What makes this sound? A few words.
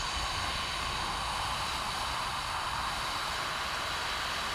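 wind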